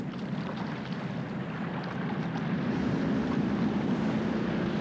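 Boat engine droning steadily with wind and sea noise, growing louder over the second half.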